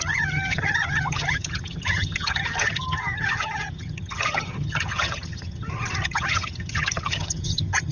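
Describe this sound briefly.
Baby monkey giving repeated high-pitched squeals and cries while being bathed, with water splashing and trickling in a plastic basin.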